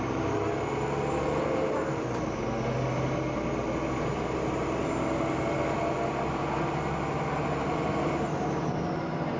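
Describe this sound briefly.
Cabin sound inside an Alexander Dennis Enviro400 double-decker bus on the move: the engine and drivetrain run under a steady rumble of road noise, with whines that rise, hold and fall in pitch as the bus speeds up and slows down.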